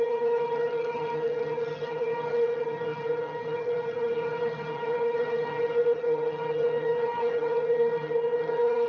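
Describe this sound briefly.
Sentry 3V8-H outdoor warning sirens with all-8-port rotors sounding a steady alert tone, several heard together from about a third of a mile away. The single pitch holds steady while the loudness swells and fades slowly.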